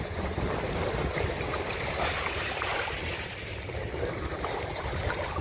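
Small waves lapping and water sloshing in the shallows at the shoreline, with a steady low rumble of wind on the microphone.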